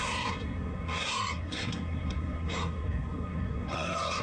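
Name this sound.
magpie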